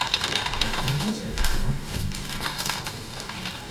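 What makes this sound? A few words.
clicking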